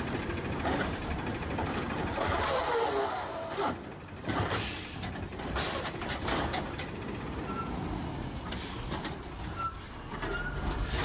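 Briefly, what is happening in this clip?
Peterbilt garbage trucks with Amrep automated side-loader arms at work: the diesel-like rumble of the truck engines, rising and falling as the hydraulic arm lifts and tips carts into the hopper, with repeated knocks and bangs of the carts and arm.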